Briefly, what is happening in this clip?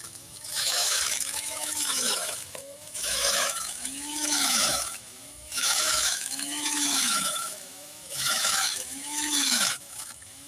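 Cordless battery grass trimmer with a steel blade cutting rough grass.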